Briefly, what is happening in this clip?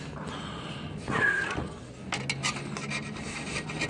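Hand file scraping in irregular strokes on a scooter's painted metal frame, with a few sharp clicks, rasping the paint off down to bare metal to make a contact point for a ground wire.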